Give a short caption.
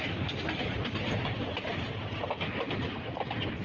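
Locomotive on the move, its steady running noise heard from the cab, with irregular clicking of the wheels over rail joints.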